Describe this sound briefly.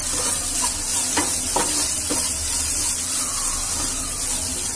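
Wooden spatula stirring and scraping sautéed vegetables in a non-stick kadai, with a few light knocks against the pan over a faint, steady sizzle.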